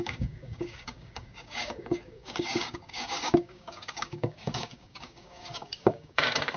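Stiff cardstock and ribbon being handled: paper rustling and rubbing with scattered small taps and clicks as gingham ribbon is pushed through punched holes with a stylus and pulled out, with one sharper click about two-thirds of the way through.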